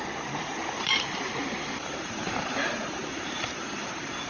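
Stream water running steadily, with one sharp click or knock about half a second in and a few faint bird chirps.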